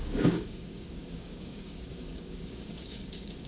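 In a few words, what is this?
fabric rustling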